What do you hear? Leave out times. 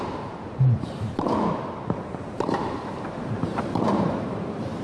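Tennis rally.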